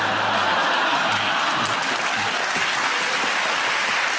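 Studio audience applauding a punchline: a steady, even round of clapping.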